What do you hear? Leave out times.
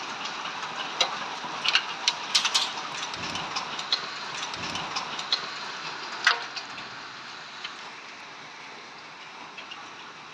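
Hailstorm: a steady hiss of falling hail and rain, with scattered sharp cracks of hailstones striking hard surfaces.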